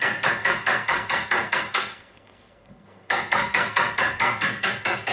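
Rapid light hammer taps on a wood chisel, about five a second, chiselling a shallow rebate into the timber edge of a door. The tapping stops about one and a half seconds in and starts again a second later.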